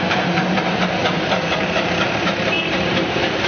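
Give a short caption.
Darjeeling Himalayan Railway 0-4-0 saddle-tank steam locomotive working past, a dense rumbling chuff with rapid beats.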